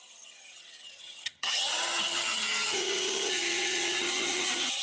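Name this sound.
power tool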